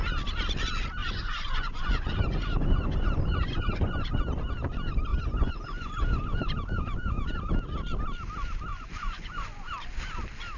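A flock of gulls calling overhead: one bird repeats a short call rapidly, about three or four a second, each call rising then falling in pitch, with fainter calls from other gulls among them. The run of calls stops just before the end, over a low rumble of wind on the microphone.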